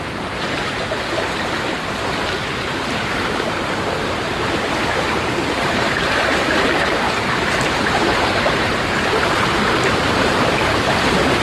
Am Ufer des nach nächtlichem Regens gut gefüllten und aufgewühlten Grenzflusses Our.
At the riverside of the border river Our that is well filled with ruffled water after a rainy night.